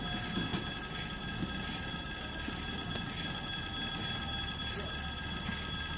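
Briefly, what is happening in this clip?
Lastochka electric multiple unit running away along a curved track, its running noise topped by several steady high-pitched ringing tones.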